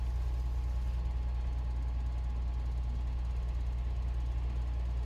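Diesel engines of truck-mounted mobile cranes running steadily with a low, unbroken drone while the cranes hold a heavy machine frame in a tandem lift.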